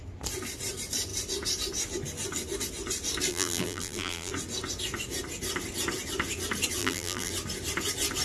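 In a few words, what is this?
knife sharpening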